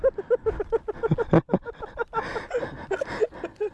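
Men's voices in quick, short bursts, with a couple of sharp clicks about one and a half seconds in.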